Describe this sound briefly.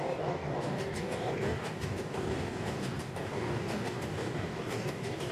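Electric freight locomotive and its rake of petrol tank wagons rolling past close by. The wheels click rhythmically over the rail joints under a steady rumble.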